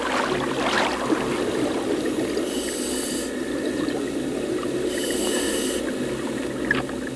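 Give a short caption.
Scuba diver breathing through a regulator underwater.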